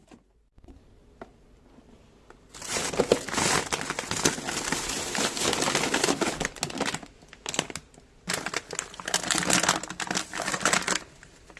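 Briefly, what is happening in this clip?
Plastic snack wrappers and packets crinkling and rustling in long stretches as they are handled and stacked on a shelf, with a few short pauses.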